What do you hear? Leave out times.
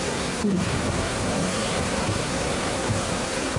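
A pause in talk: steady hiss of room tone and microphone noise from the meeting's sound system.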